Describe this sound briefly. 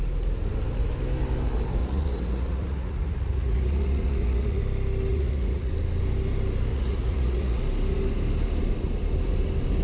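BMW F 700 GS parallel-twin engine running as the motorcycle rides at low speed, under a heavy low rumble of wind and road noise on the bike-mounted microphone.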